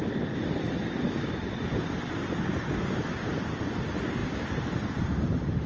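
Wind buffeting the microphone in a steady, ragged rumble, with small waves washing onto a sandy shore behind it.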